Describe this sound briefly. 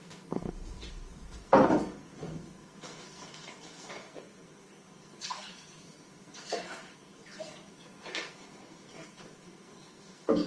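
Kitchen things being handled on a counter: a string of separate clinks, knocks and clatters of crockery and utensils. The loudest.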